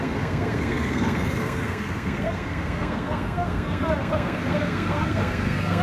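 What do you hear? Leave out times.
Town street ambience.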